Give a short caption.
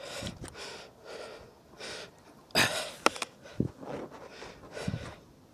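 A person breathing hard close to the microphone in quick, regular breaths.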